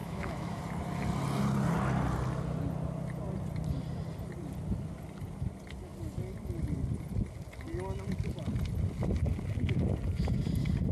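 Wind rumbling on the microphone and bicycle tyres running over a rough dirt track while riding, with a louder swell of noise about one and a half seconds in and more bumps and rattles in the last few seconds.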